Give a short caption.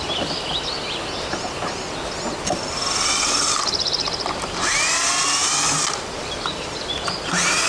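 Low background with a few short scraping and handling noises.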